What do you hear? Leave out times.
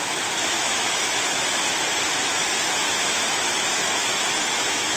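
White water of a waterfall and its rapids rushing steadily, a dense unbroken roar of falling and churning water.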